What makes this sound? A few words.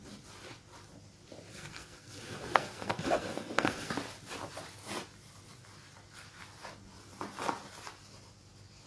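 backpack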